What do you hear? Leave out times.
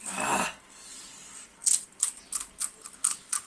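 Crisp cracking of a fried panipuri (puri) shell being broken open with a thumb.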